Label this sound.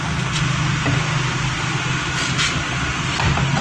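screwdriver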